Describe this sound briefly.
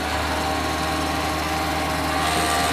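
Industrial overlock (serger) machine stitching plush fur fabric. It runs in two bursts.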